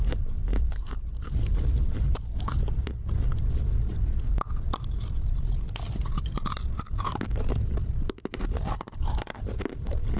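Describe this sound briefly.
Close-miked chewing and crunching of a chunk of Chinese loess clay: a dense run of small crisp crackles and crunches as the dry clay breaks up between the teeth, picked up by a lapel microphone held right at the mouth.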